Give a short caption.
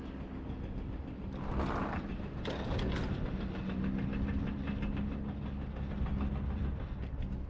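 Ride on a Doppelmayr detachable quad chairlift.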